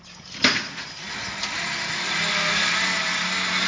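A sharp knock about half a second in, then the hydraulic pump of a Collins dynamometer truck starts running and grows louder as a team of draft horses pulls the truck. The pump is what brakes the truck and holds tension on the hitch, and it runs with a steady low whine under a hiss.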